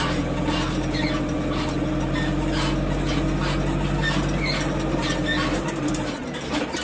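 Deutz-Fahr Agroplus 90 F tractor's diesel engine running steadily under way on a rough forest track, with knocks and rattles from the machine. About six seconds in, the engine note drops for about a second, then picks back up.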